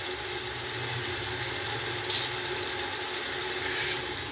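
A steady low hum, like a motor or burner running, with one sharp click a little over two seconds in.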